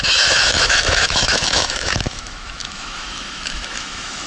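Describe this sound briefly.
Small surf breaking and washing up a sandy beach, the wash swelling and fading in slow surges.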